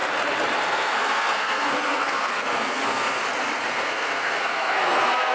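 Model train running past on its track: a steady whir and rumble of the locomotive's motor and the rolling wheels of the cars. A steady tone comes in near the end.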